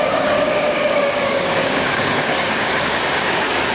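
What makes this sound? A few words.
train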